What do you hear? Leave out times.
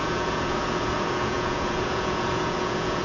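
CNC mill homing its Z axis upward.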